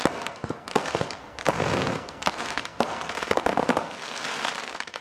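Black Panther 'Beach Bangers' 296-shot firework cake firing shot after shot, sharp bangs several times a second over a crackling hiss from the bursting stars, thinning out near the end.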